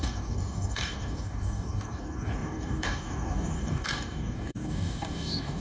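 Electric scooter knocking against concrete as it is ridden through tricks: about four sharp clacks over a steady low rumble.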